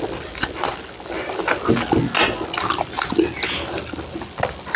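Close-miked eating sounds: fingers squishing and mixing rice with pork curry gravy on a plate, with chewing and scattered soft clicks. One sharper click comes about two seconds in.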